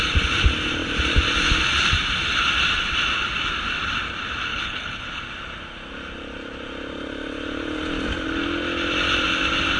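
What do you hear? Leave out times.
Beta 350 four-stroke enduro motorcycle being ridden.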